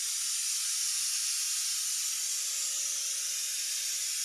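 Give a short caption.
Stovetop pressure cooker on a gas burner releasing steam through its whistle valve: a steady hiss of escaping steam, the sign that the cooker is up to pressure.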